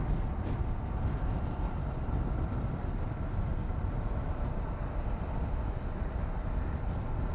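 Zontes T310 motorcycle riding at road speed: steady wind buffeting on the microphone over the hum of its single-cylinder engine.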